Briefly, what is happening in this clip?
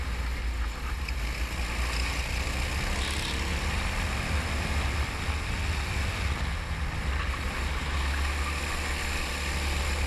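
Racing kart engine running at speed, its pitch rising and falling repeatedly as it accelerates and slows, under a heavy steady low rumble.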